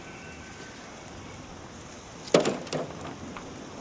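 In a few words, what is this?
rooster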